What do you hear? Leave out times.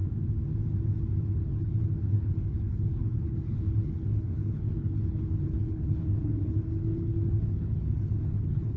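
Steady low rumble inside the cabin of a Boeing 777-200ER on approach: engine and airflow noise heard from a window seat behind the wing, with a faint hum over it.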